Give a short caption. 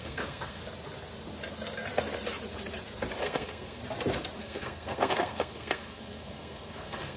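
Kitchen handling noises: a stainless steel bowl clattering and scattered light knocks as fried food is tipped from it into a takeaway box, over a steady kitchen background hum.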